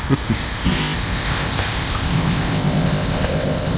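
Vehicle engines running in slow traffic on a flooded street, with a steady rush of water spray under the wheels and wind on the microphone.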